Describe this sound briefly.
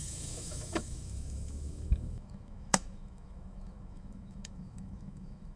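Ribeye steak sizzling on a hot cast-iron grate inside a kamado grill as its lid is lifted, with clicks and metal scraping from the lid's band and hinge first.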